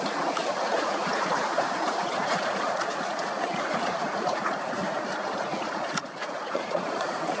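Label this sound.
water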